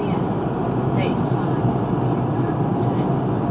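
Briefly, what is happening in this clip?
Steady road and engine noise inside a moving car's cabin at cruising speed, with no change in pace.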